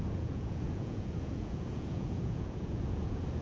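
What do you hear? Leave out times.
Ocean surf breaking and washing over rocks, a loud, steady rush of noise, with wind on the microphone.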